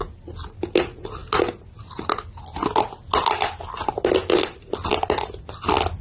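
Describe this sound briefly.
A person chewing and biting a crunchy snack.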